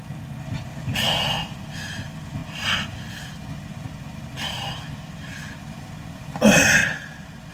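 A man's forceful exhales during behind-the-head barbell presses, four breaths about two seconds apart, the last one near the end louder and partly voiced. A low steady rumble runs underneath.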